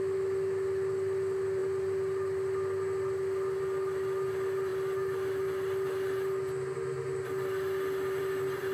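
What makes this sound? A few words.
lathe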